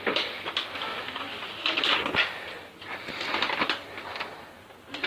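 A folded paper map being opened out and handled, its sheets rustling and crackling in a series of short bursts.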